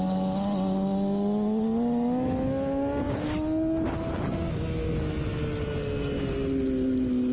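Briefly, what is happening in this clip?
Motorcycle engine under way on track, heard from the bike with wind rush.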